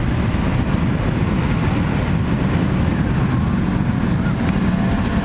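Twin-engine jet airliner's engines at takeoff thrust, a loud steady roar, with the jet blast buffeting the microphone as wind.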